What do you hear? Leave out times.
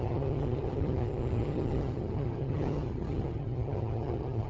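Rapid-transit train running at speed, heard from inside the passenger car.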